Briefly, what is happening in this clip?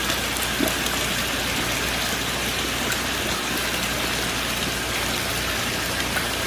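Steady splashing and trickling of water in an indoor shrimp-fishing pool, where bubbles and an inflow keep the water moving, over a steady low hum.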